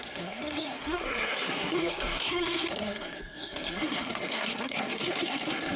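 Traxxas TRX-4 RC crawler's electric motor and geared drivetrain whining as it crawls up a granite boulder, the pitch rising and falling with the throttle. Light ticks and scrapes from the tyres on the rock come in during the second half.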